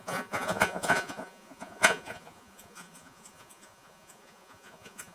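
Small plastic Lego pieces clicking and rattling as they are handled and pressed together: a quick flurry of clicks in the first second and a half, one sharp click at about two seconds, then a few faint ticks.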